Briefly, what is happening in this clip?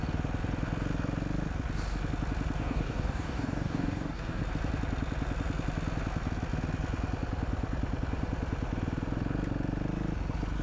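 Dirt bike engine running under way at a steady pace.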